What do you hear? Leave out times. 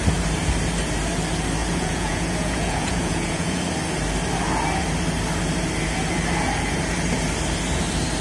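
Steady background hum and noise.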